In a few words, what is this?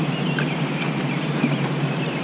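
bird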